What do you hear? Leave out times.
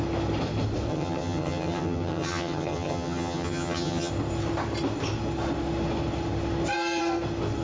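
Diesel railcar running on a single-track line: a steady engine and drivetrain hum with scattered clacks of the wheels over rail joints.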